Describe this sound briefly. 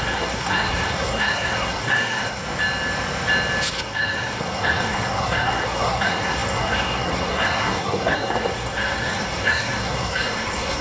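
Railroad crossing bell ringing in steady, evenly spaced dings at an active grade crossing, over the low rumble of an approaching Amtrak diesel passenger locomotive.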